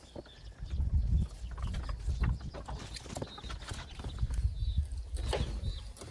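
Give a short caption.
Knife cutting and scraping meat loose inside a snapping turtle's shell: scattered sharp clicks and wet handling noises.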